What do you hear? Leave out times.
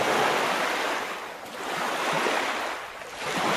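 Small waves lapping and washing onto a shore.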